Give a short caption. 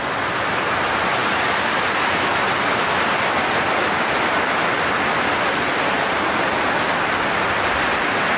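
Wind blowing through a field of flowers and grass.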